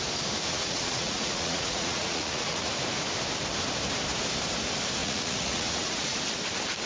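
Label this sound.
rain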